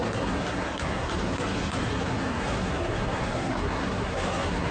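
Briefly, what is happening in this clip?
Steady background noise of traffic and market bustle, with a few sharp clicks and taps from a knife cutting into a giant jackfruit.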